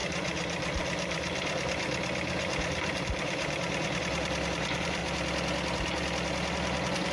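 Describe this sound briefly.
Brother Pacesetter ZZ2-B702F electric sewing machine running steadily under its motor, spinning the bobbin winder to wind thread onto a bobbin.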